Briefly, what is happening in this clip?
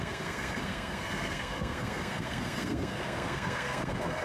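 Pacific National NR-class diesel-electric locomotive hauling a container freight train.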